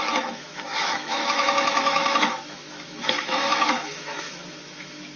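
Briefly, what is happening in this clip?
Rotary telephone dial being wound round and released digit after digit, each release spinning back with a burst of rapid, even clicking. About seven digits are dialed.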